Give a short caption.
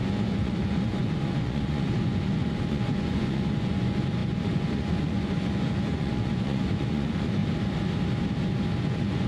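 Steady cabin noise inside an Embraer E170 jet airliner in flight: a continuous deep drone of the engines and the air rushing past.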